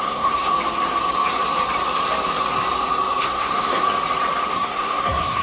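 Filtered water from a kitchen tap running in a thin, steady stream into a stainless steel bowl, filling it. A low hum comes in near the end.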